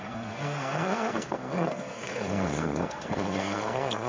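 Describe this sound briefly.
Ford Focus RS WRC '07's turbocharged four-cylinder rally engine revving hard as the car slides past on loose gravel, its pitch rising and falling with throttle and gear changes, with a few sharp cracks.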